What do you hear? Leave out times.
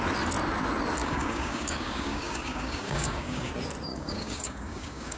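A car passing on a residential street.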